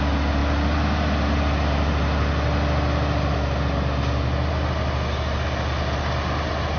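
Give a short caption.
Valtra T202 tractor's six-cylinder diesel engine running steadily as it pulls a seven-furrow reversible plough.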